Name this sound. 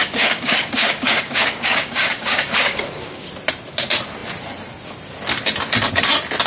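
spray bottle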